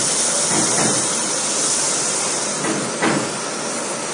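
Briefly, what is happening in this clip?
Gas brazing torch flame hissing steadily as a joint is heated and filler rod fed in.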